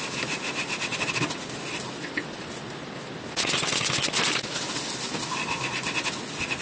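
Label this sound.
brush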